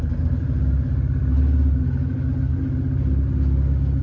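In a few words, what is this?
UTV engine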